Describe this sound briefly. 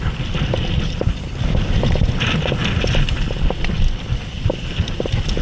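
Mountain bike running down a dirt flow trail: a steady rumble of tyres on dirt with frequent sharp knocks and rattles of the bike over bumps and landings, a few of them much harder.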